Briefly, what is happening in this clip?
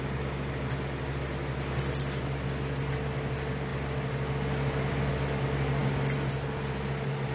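Miniature pinscher and cat play-fighting.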